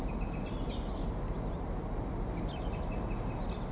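Steady low rumble of a pair of Freightliner Class 59 diesel locomotives approaching, with small birds chirping over it in short repeated runs.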